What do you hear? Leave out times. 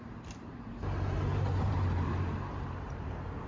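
Street traffic: cars driving past close by over a steady traffic hum.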